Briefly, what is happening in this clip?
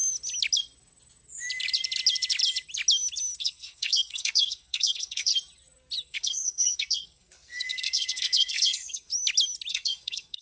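Bar-winged prinia (ciblek) singing.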